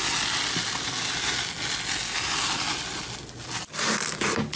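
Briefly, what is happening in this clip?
Slime being poked, squeezed, stretched and torn by hand, giving sharp crackling pops and tearing sounds.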